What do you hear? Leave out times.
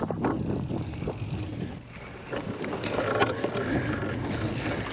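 A cyclocross bike ridden hard over bumpy grass, heard from a camera on its handlebars: a steady rush of wind on the microphone and knobby tyres on turf, with frequent clicks and rattles from the bike over the bumps.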